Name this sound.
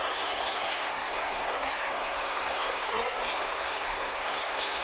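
bird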